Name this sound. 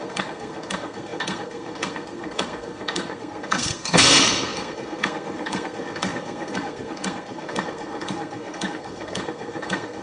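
hit-and-miss engine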